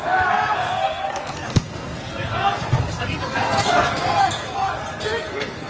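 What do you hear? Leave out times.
Volleyball play in a big, echoing hall: players shouting calls, with sharp smacks of hands on the ball and balls bouncing on the court floor. Underneath runs a constant din of many voices from the surrounding courts.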